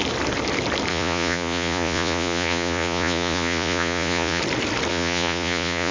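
Water heating in a stainless steel pot on the stove, a steady hiss full of small bubble pops as it comes to a boil; it cuts off suddenly near the end.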